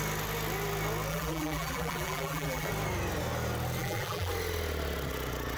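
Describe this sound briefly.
1978 Sears GT/18 lawn tractor's engine revving up and held at full throttle for a burnout, its rear tyres spinning on the asphalt while the tractor is held by a strap.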